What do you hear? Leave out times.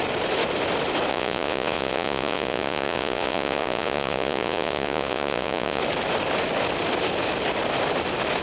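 Steady wind rush over a helmet-mounted camera's microphone at road speed, mixed with the running of a BMW F800GS motorcycle's parallel-twin engine.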